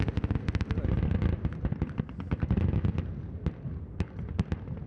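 Rapid gunfire and the deep booms of explosions from a military live-fire exercise. The shots come thick and fast for about the first second and a half, then thin out to scattered single shots as the explosions go on underneath.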